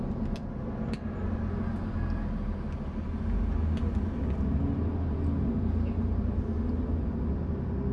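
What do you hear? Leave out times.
London double-decker bus's diesel engine running as the bus moves through traffic, heard from inside on the upper deck: a steady low rumble with a few sharp clicks and rattles scattered through it.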